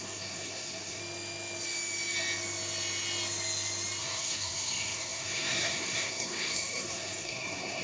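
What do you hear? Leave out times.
Woodworking on a thick softwood beam.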